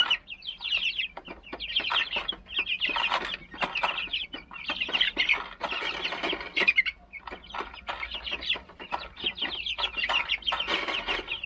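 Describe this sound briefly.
A flock of 38-day-old Silver Laced Wyandotte chicks peeping and cheeping continuously. Frequent short sharp taps and scuffs run under the calls, fitting the chicks scratching and pecking at the gravel floor.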